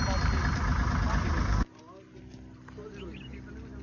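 A Suzuki Jimny creeping down a dirt slope, its engine low under heavy wind noise on the microphone, with a shouted voice. The sound cuts off abruptly about two seconds in, leaving a quiet stretch with faint voices and a low steady hum.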